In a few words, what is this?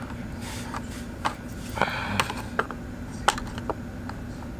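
room tone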